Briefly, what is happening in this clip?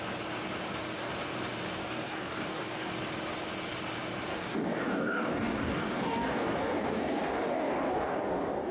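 Medusa, a B&M floorless steel roller coaster.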